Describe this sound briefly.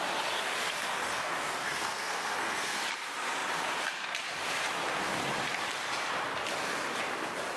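Ice skates scraping and carving on rink ice as a group of players skates a passing drill, with scattered sharp clacks of hockey sticks on the puck and ice. A steady rush of blade noise with clicks.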